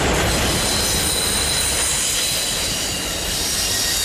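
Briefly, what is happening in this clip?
Freight cars of an intermodal train carrying highway trailers rolling past close by, with a steady rumble and clatter of steel wheels on rail.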